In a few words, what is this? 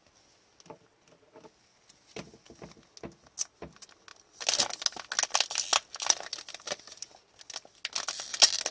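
foil wrapper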